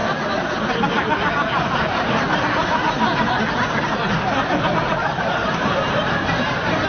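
Studio audience laughing, a steady crowd laugh.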